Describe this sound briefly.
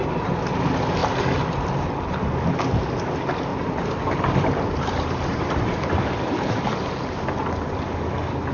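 Motor boat running steadily at the swimmer's pace, with wind buffeting the microphone and the wash of choppy sea.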